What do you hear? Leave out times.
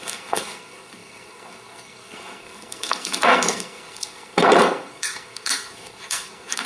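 Metal clanks and clicks as the clutch basket of a 1996 Yamaha YZF600R engine is wiggled back and forth and pulled out of the engine case, working its bearing loose. A few faint clicks.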